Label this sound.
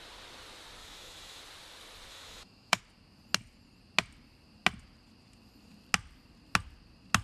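hand tool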